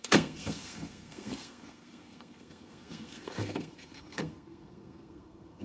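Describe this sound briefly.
Front door being opened and pulled shut: a series of sharp knocks and clunks at irregular intervals.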